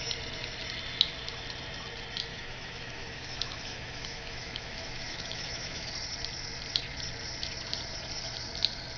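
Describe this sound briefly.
Thin stream of water running from a bathroom faucet into a sink basin, steady throughout, with scattered drips and splashes as a cat drinks from the stream.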